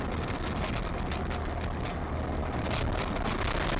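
Steady road and engine noise of a moving car heard from inside its cabin, a loud even rush over a low drone.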